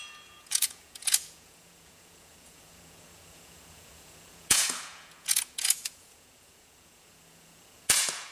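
Three shots from a Henry H001 lever-action .22 rimfire rifle, about five and then three seconds apart, the first trailed by a short ringing. After each of the first two shots the lever is worked with a couple of sharp clicks.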